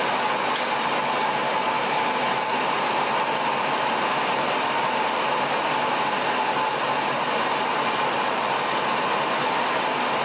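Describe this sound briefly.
Metal lathe running steadily while a threading insert cuts threads into a 4140 steel shaft.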